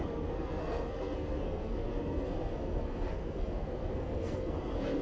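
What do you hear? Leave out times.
Regio 2n (Z 57000) electric multiple unit running at speed, a steady rumble heard from the driver's cab. A brief high tone and a few sharp clicks cut through it.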